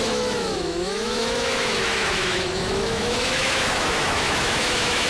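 ZMR250 racing quadcopter's brushless motors and propellers whining loudly, with a rush of air, heard from the onboard camera. The pitch dips about a second in, dips again more gently around three seconds, then rises back as the throttle changes.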